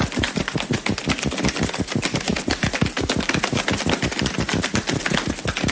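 Rapid, even run of sharp clicks, roughly ten a second, with no tune or voice.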